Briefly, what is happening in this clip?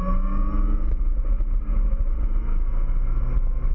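Kawasaki ZX-14R's 1441 cc inline-four engine under way.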